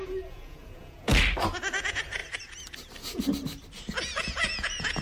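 A loud slap or thump about a second in, followed by a rapid run of short high-pitched sounds.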